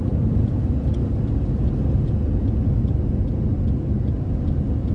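Steady low rumble of road and engine noise inside a moving Ford Territory, with a faint regular ticking, about three a second.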